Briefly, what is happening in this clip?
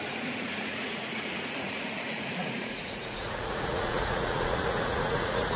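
Steady outdoor hiss.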